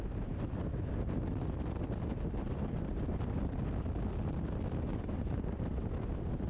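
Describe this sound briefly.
Loud, steady rush of freefall wind buffeting the camera's microphone during a tandem skydive.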